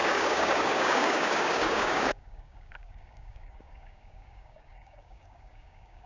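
Flowing river water close to the microphone, an even rushing noise that cuts off abruptly about two seconds in. It gives way to the much quieter, muffled sound of a camera held underwater in the river, a low rumble with a few faint ticks.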